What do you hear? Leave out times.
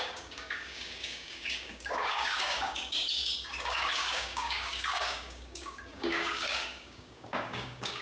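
Water splashing and sloshing in a steel basin as a hand scoops it over a baby monkey being bathed, in irregular splashes.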